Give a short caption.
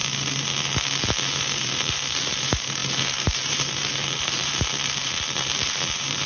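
MIG welding arc crackling steadily as a bead is run with a wire-feed gun, tacking the thumb's hydraulic cylinder onto the excavator stick.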